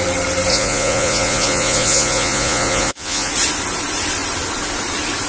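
Samosas deep-frying in hot oil in an aluminium pan: a steady sizzling hiss. It breaks off briefly about three seconds in and resumes a little quieter.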